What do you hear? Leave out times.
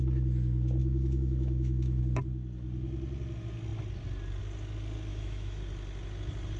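Jeep engine running at low revs off-road, its note rising and falling as the throttle is worked.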